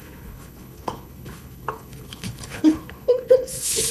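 Knife cutting smoked sausage on a wooden cutting board, a few sharp knocks of the blade on the board. Near the end a loud sizzling hiss starts up, food frying in hot oil in a pan.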